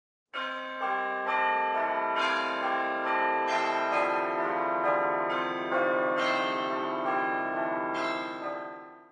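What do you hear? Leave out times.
Church bells pealing.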